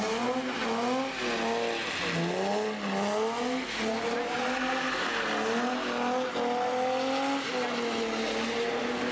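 BMW E36 drifting in circles with its engine held at high revs, the pitch rising and falling with the throttle, while the rear tyres screech continuously.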